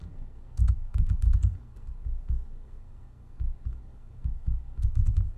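Computer keyboard keys being pressed in two short bursts of clicks, about half a second in and again near the end, each with low thumps under the keystrokes.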